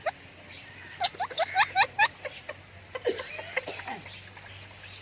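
White Indian ringneck parakeet chattering in soft squeaky chirps. There is a quick run of short notes at the start, another of six or seven about a second in, and a few fainter notes near the middle.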